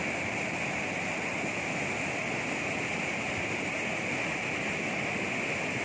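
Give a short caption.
Steady loud rush of a mountain river in spate after a cloudburst, muddy floodwater churning and breaking over boulders.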